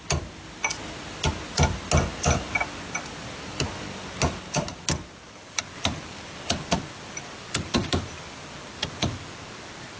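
A hammer tapping on a short steel pipe used as a drift, driving a greased tapered roller bearing onto a Swaraj 744 FE tractor's front wheel spindle: about two dozen sharp metallic taps at an uneven pace, some in quick pairs.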